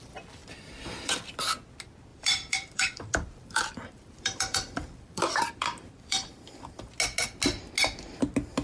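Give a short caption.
Irregular clinks, knocks and scrapes of an opened tin can against a ceramic slow-cooker crock as thick condensed cream of chicken soup is emptied out and spread over the vegetables.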